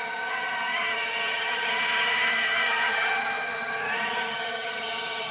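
Brushless drone motors and propellers of a flying RC drift car (a quadcopter with a rear pusher thruster) whining with several steady, slightly wavering tones. The sound grows to its loudest about two and a half seconds in, then eases off as the craft passes.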